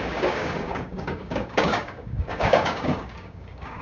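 Hard plastic toys being rummaged from a tub and set into a clear plastic storage bin: a rustle of handling, then a few sharp plastic clacks and knocks.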